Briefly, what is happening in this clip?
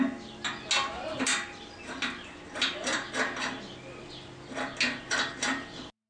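Metal clinks and taps of a bolt and the steel mounting bracket being handled while a hydraulic gear pump is fitted to a press frame: an irregular string of sharp knocks.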